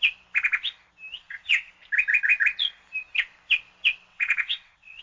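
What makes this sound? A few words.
bird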